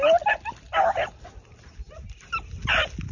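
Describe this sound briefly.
A pack of beagles baying and yelping on a rabbit's scent trail, the calls coming in quick overlapping bursts.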